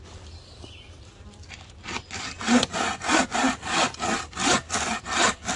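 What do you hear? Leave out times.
Bow saw cutting through a dead branch with fast, even back-and-forth strokes.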